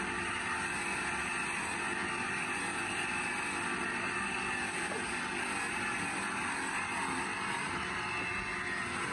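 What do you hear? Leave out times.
Bench polishing motor running with a cloth buffing wheel, a plastic car headlight lens pressed against it: a loud, steady running noise of the wheel polishing the plastic.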